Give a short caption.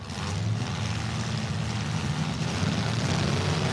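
Several compact demolition derby cars' engines revving and accelerating as the green flag restarts the heat.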